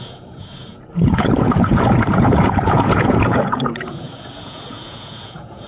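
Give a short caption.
Scuba diver breathing through a regulator underwater.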